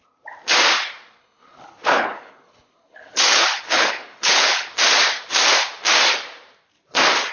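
A whip cracking repeatedly in a helicopter multi-crack pattern: two cracks about a second and a half apart, then a quick run of six at about two a second, then a close double crack near the end. Each crack is sharp and loud.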